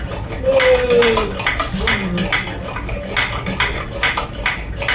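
Hand pump of a Soviet army petrol camping stove being worked, with sharp metallic clicks and clinks about twice a second and a brief falling squeak about a second in. The stove's fuel tank is being pressurised before lighting.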